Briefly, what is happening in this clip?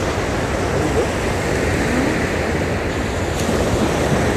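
Surf washing onto a sandy beach, a steady rushing of waves with some wind on the microphone.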